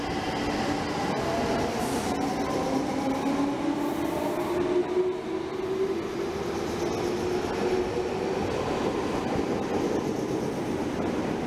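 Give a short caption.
Electric train running through an underground station: loud rumbling of wheels on rails, with the traction motors' whine climbing slowly in pitch as it picks up speed.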